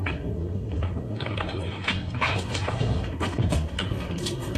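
Scattered small clicks and crinkles at close range: mouth sounds of chewing shortbread, mixed with a plastic water bottle being handled.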